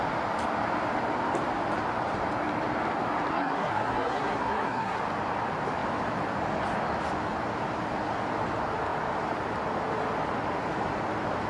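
Steady, even rushing noise that holds the same level throughout, with a few faint ticks.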